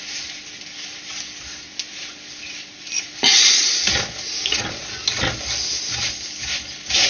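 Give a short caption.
Metal hand-tool work at a bench vise: a T-handle wrench turning a steel rod through a copper disc, giving bursts of metal-on-metal scraping and rubbing with a few sharp clinks. A faint steady hum runs underneath.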